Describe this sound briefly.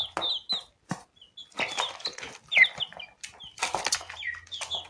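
Young chicks peeping continually in short high chirps while they peck at feed in a shallow dish, with a scatter of sharp pecking and scrabbling clicks.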